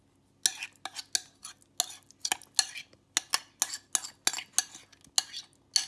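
A spoon scraping and clinking against a bowl as thick marinade is scooped out and dropped onto raw chicken: a quick run of sharp clicks and scrapes, about three a second, starting about half a second in.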